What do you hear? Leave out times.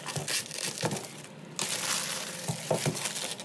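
Plastic mailer bag crinkling and tearing as it is cut open with scissors and pulled apart: irregular rustles and crackles.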